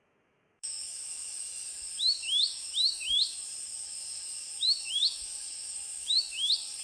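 Nature ambience starting suddenly about half a second in: a steady high-pitched cricket trill with short rising bird chirps, heard in four quick pairs.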